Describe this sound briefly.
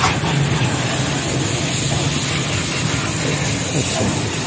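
Jet of water from a hose spraying against a car's front wheel and underbody, steady throughout, over a steady low hum.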